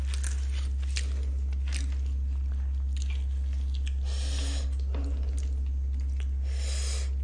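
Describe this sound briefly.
Close-miked chewing of food, with many crisp crunching clicks, typical of raw onion and cucumber salad eaten with luchi and paneer curry. A steady low hum runs underneath.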